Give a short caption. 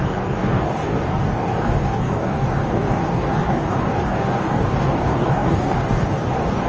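Steady road noise of a car driving at highway speed, heard from inside the cabin: the engine and tyres on asphalt.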